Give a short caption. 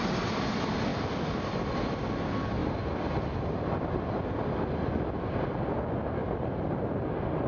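Four-engined Boeing 747 jet at takeoff power, climbing out: a high engine whine over a steady roar.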